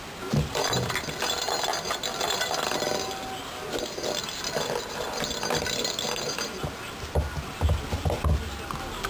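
Cat toy ball with a bell inside, jingling as a kitten bats and chases it: a rapid, irregular run of small clinks for several seconds. A few dull thumps come near the end.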